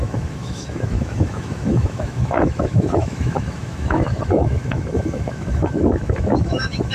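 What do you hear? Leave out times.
Steady rumble of a van's engine and tyres at highway speed, heard from inside the cabin.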